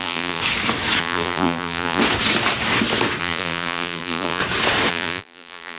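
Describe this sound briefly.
Vinyl and waterproof canvas crinkling and rustling as a sewn bag is pulled right side out through its lining.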